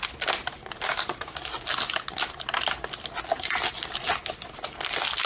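Cardboard and clear plastic toy packaging crinkling and crackling as the front of the box is pried open and lifted off by hand, thickest near the end.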